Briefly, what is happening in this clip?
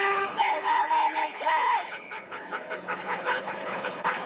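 Car horns honking repeatedly from passing traffic, several horns overlapping and sounding again and again, with voices of the crowd mixed in.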